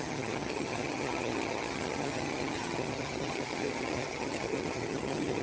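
Small waves washing onto a sandy beach: a steady rushing surf with low rumbles and no breaks.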